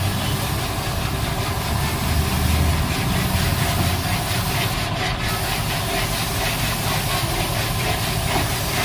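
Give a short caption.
Steady hiss of compressed air from a gravity-feed paint spray gun over a machine running steadily.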